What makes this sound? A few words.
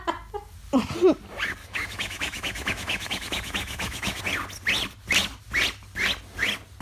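scratching, cockatoo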